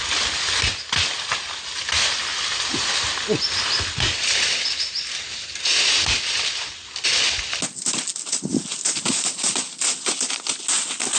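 Sharp chopping strokes into wood, a second or two apart. From about two-thirds of the way through comes a dense run of quick crackles and rustles.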